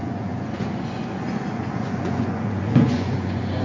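Buffet room ambience: a steady low hum with a few faint clinks, and one sharp knock about three seconds in.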